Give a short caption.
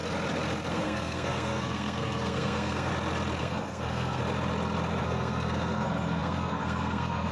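Sonalika DI-50 RX Supreme tractor's diesel engine running steadily as it pulls a rotavator through the soil.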